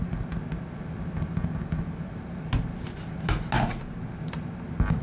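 Test speaker driven by a subwoofer power amplifier module, holding a steady low hum and then popping and thumping irregularly as fingers touch the chip amplifier's circuit and cause DC offsets. A few single clicks come about halfway through, and a quick run of pops comes near the end.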